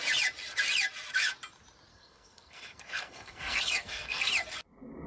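A round file scraping across the cutters of a chainsaw chain on the bar, being sharpened by hand: a run of quick file strokes, a short pause, then another run. Near the end a different steady mechanical sound starts.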